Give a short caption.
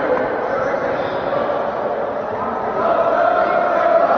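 A basketball being dribbled on a hardwood gym floor during a game, with voices around the court and the whole sound echoing in the large hall.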